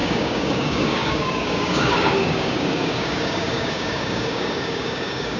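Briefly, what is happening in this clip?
São Paulo Metro train running into the station and past the platform on a curved elevated track. It rumbles steadily.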